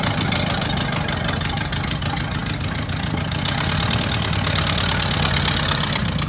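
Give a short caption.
1928 Ford Model A's flathead four-cylinder engine running at low speed as the car drives past and away.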